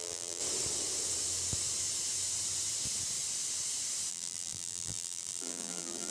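Aluminium stovetop pressure cooker hissing steadily as steam escapes past its vent weight: the pressure is building toward its whistle.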